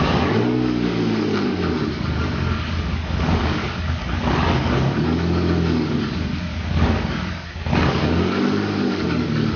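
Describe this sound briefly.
BMW M52B28 2.8-litre straight-six running on its first start after being swapped in, still on the 2.5-litre engine's DME. It idles between repeated throttle blips.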